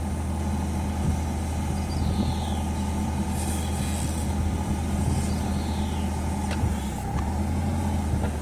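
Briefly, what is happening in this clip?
LPG-powered Hyster H1.8FT forklift engine running.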